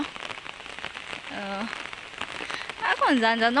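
Steady rain falling on foliage, paths and roofs, a continuous hiss. A voice comes in briefly at the start, again for a moment in the middle, and louder near the end.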